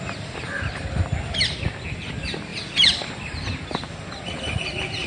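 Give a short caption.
Several birds chirping.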